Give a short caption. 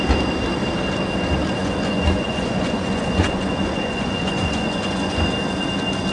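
Articulated electric tram passing close by at low speed on street track.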